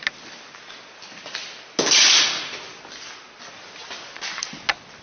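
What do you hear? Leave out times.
Scattered clicks and knocks from people moving about.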